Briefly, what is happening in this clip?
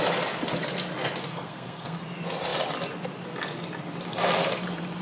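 Two children slurping and sucking spilled liquid straight off a wooden floor with their mouths.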